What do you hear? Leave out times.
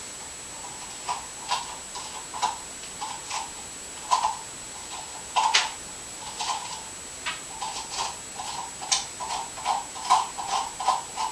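A spoon scraping seeds and stringy pulp out of a ripe squash in repeated short, uneven strokes, with a few sharp clicks in between.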